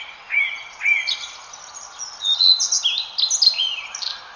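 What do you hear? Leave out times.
Songbirds singing in a forest: a busy chorus of varied chirping and warbling phrases, some overlapping, with runs of quick repeated notes, over a faint steady background hiss.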